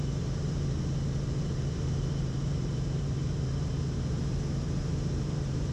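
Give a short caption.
Helicopter in steady flight: the rotor and engine make a loud, unchanging drone with a strong low hum and a faint high whine above it.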